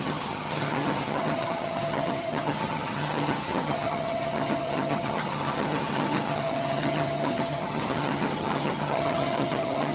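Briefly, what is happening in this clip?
Level-crossing alarm chiming in two alternating tones while a diesel-hauled passenger train passes.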